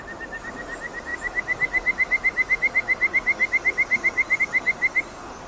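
An animal call made of a fast series of short whistled notes, about eight a second, rising slightly in pitch and growing louder, then stopping abruptly about five seconds in. Steady rushing of the river runs underneath.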